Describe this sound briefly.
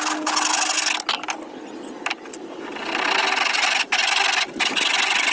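Hand saw cutting a piece of scrap 2x2 wood, in runs of quick back-and-forth strokes broken by short pauses.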